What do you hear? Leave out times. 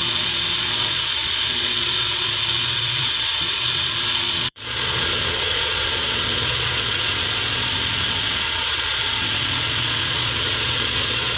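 Carbide end mill in a CNC milling machine spindle cutting 2017 aluminium: a steady, high-pitched cutting sound.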